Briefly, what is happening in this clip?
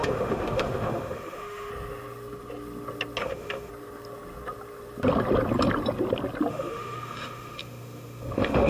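Scuba diver breathing through a regulator underwater.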